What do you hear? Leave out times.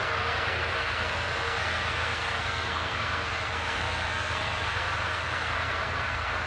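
New Holland combine harvester running steadily as it harvests wheat.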